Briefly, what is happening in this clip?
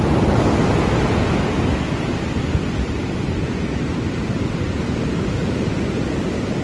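Ocean surf breaking and washing up a sandy beach: a steady rush that swells and eases as each wave comes in.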